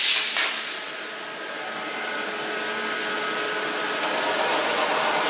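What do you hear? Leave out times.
2010 Yaskawa Motoman welding robot running: a steady machine hum with several held whining tones as the arm moves.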